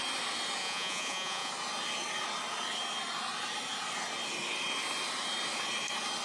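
Handheld hair dryer blowing steadily, with a thin high whine, as it dries freshly applied leather sealer. A brief click near the end.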